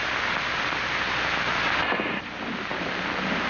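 Steady hiss of an old film soundtrack, with a couple of faint clicks. The hiss changes abruptly a little over one and a half seconds in, at an edit.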